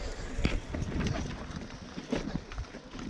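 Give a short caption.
Mountain bike riding down a rough dirt and rock trail: tyres rumbling over the ground, with frequent knocks and rattles from the bike jolting over bumps.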